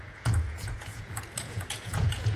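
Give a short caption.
Table tennis rally.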